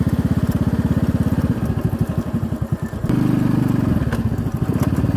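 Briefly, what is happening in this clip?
Wind rumbling on the microphone of a moving motorbike, loud and steady.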